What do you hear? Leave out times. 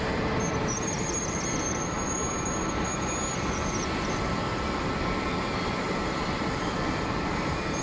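Metal lathe running, with a carbide-insert tool turning a small metal bar: a steady machine hum with high-pitched squeals from the cut that come and go several times.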